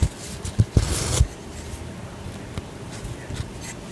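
Hand cross-stitching on 18-count Aida cloth: a few soft taps as the needle is worked through the fabric, and about a second in a short scratchy rasp as the floss is drawn through.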